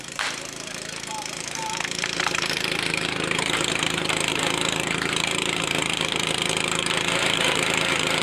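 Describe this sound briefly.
Portable fire pump's engine running.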